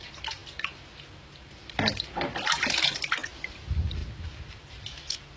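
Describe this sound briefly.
Water splashing and dripping in a plastic tub as a piece of meat is washed by hand.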